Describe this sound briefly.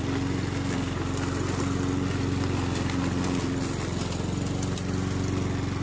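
Petrol roller lawn mower engine running steadily under load.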